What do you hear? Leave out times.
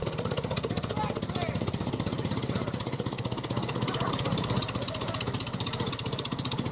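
The Fiat S76's 28.4-litre four-cylinder engine running at low speed, its open exhaust sounding as a rapid, even hammering of firing pulses.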